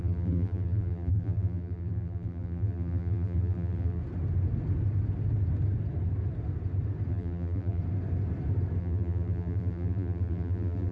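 Steady low engine and road rumble of a moving vehicle, heard from inside the cabin.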